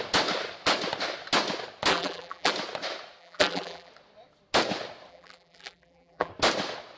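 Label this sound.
gunshot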